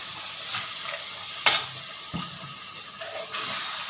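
Coconut milk being poured into a steel pot of hot masala gravy, a steady liquid pouring sound, with one sharp click about a second in.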